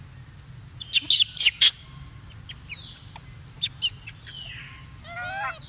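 Baby macaque squeaking: short, high, falling chirps and a wavering squeal near the end. A burst of sharp, loud clicks about half a second in is the loudest sound.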